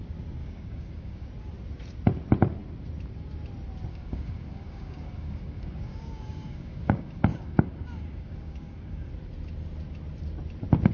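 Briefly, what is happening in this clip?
Aerial firework shells bursting with sharp booms.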